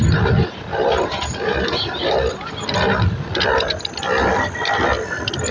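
Pedal-driven water bike being pedalled, making a rhythmic churning and creaking about twice a second, with light clicks from the pedal drive.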